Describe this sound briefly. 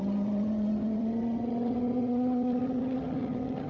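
Suzuki GSX-R600 inline-four engine heard from the rider's seat: its note sinks slightly.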